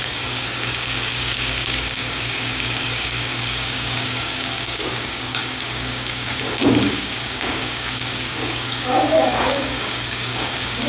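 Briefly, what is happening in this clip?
Sliced onions, green chillies and curry leaves sizzling in oil in a kadai, stirred with a spatula that scrapes and knocks against the pan.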